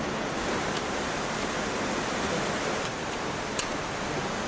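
Waterfall rushing steadily, an even wash of falling water, with a single sharp click about four seconds in.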